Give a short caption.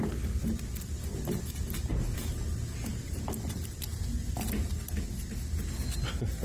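Steel planetary gearset parts from a failed Ford 8F35 automatic transmission clinking against each other and the metal bench as they are handled.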